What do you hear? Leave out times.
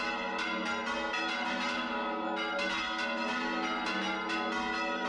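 Church bells rung by hand in a fast, unbroken Spanish-style toque: several bells struck in quick succession, their tones overlapping, heard up close from inside the belfry.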